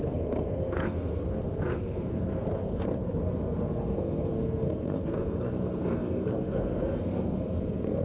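A crowd of sport motorcycles idling together at a stop, a dense steady engine rumble with no let-up.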